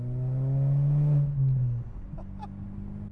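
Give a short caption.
Turbocharged 2.0-litre four-cylinder of a 2010 Audi A4, running through a catless test pipe and resonator-delete exhaust, accelerating through the gears, heard from inside the cabin.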